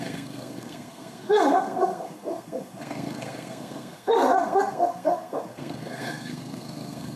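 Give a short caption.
A dog barking and growling in its sleep.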